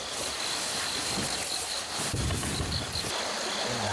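Steady high trill of night insects such as crickets, stopping about three seconds in. It is broken by a few soft knocks and one louder thud a little past two seconds in, as camp gear is handled.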